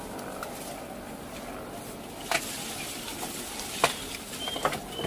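Sharp snaps and clicks of berry branches and twigs being handled as berries are picked by hand, a few seconds apart. Short high bird chirps come in near the end, and a dove starts cooing.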